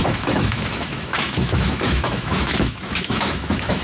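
Hailstones of about baseball size hammering a metal barn roof and the ground outside in dense, irregular hits, with a louder crack near the end.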